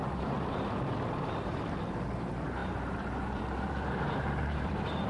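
Busy city street traffic: engines of buses, trucks and cars running in a steady, dense rumble.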